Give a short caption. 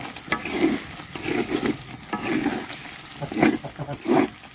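Wooden spatula stirring chicken curry in a clay pot.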